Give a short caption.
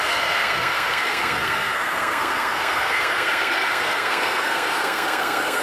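Container train's flat wagons rolling past close by: a loud, steady rumble of wheels on rail with high wavering squeals from the wheels.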